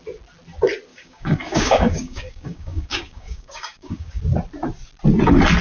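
Cats eating wet food from a stainless-steel tray: wet chewing, smacking and lapping in short, irregular bursts, the loudest shortly before the end.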